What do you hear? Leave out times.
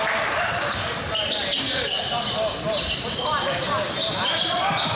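Basketball game in a large hall: a ball bouncing on the court among many overlapping voices of players and spectators.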